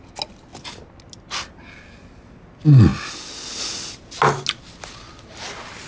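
A man's sigh: a short falling voiced breath about three seconds in, trailing into a breathy exhale, with a second brief vocal breath a second or so later. It comes after a few small clicks of a cup being sipped from and handled.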